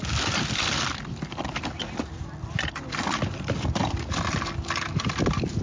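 Plastic toys and diecast cars clattering and knocking together as a hand rummages through a cardboard box of toys, a rapid run of short clicks and rattles.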